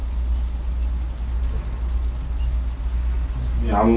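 Steady low background hum, with no other clear sound until a man's chanted Quran recitation begins right at the end.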